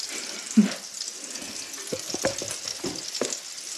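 Quarkkeulchen (potato-and-quark patties) frying in fat in a pan, a steady sizzle with fine crackles. A brief low thump about a second in and a few short knocks and clicks near the middle.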